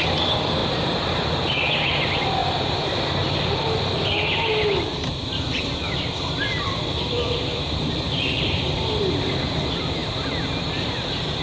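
Birds in the surroundings giving short, scattered chirps and brief whistled calls over a steady low rumble of background noise.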